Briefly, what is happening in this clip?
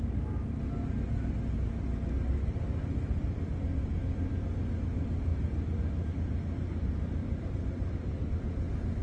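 Freight train rolling past, a steady low rumble of its cars on the rails with no break.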